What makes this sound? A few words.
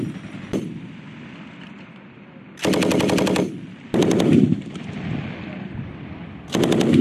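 machine gun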